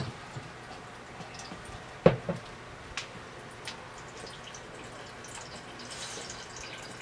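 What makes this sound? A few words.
water tap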